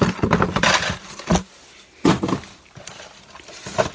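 Cardboard boxes and carded toy cars being handled: rustling and knocking of cardboard, with a sharp thud about one and a half seconds in and another a little later. Near the end, a few knocks as a cardboard box is set on a wooden floor.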